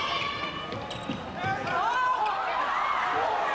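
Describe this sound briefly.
Live basketball play on a hardwood gym floor: the ball bouncing repeatedly, short squeaks from sneakers, and shouting from players and the crowd, echoing in the hall.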